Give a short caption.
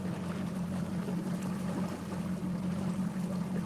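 Outboard motor running at a steady speed as a bass boat cruises across the water, with a constant rush of water and wind over the hull.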